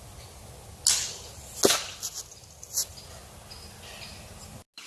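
A distant bow shot gives a faint crack, and under a second later the arrow strikes the foam 3D archery target with a loud, sharp thwack.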